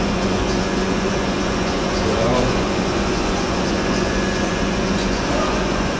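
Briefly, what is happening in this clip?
Tacchella 1018UM cylindrical grinder running: a steady machine hum with an even low tone, unchanging in level.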